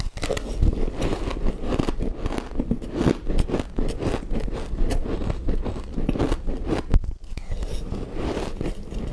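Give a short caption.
Close-up crunching of frosty blue ice chunks bitten and chewed in the mouth: a dense, rapid run of crisp crackles and crunches.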